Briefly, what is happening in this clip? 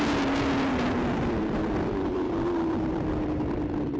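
Motorcycle engine running at speed under changing throttle.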